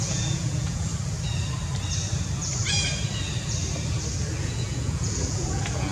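Outdoor ambience: a steady low rumble, short bursts of high hiss about once a second, and two brief high-pitched animal calls, one about two and a half seconds in and one near the end.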